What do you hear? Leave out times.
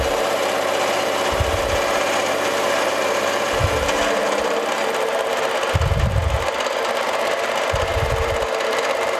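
Vertical milling machine running with a face mill taking a light 50-thousandths decking cut across the top of a steel vise jaw.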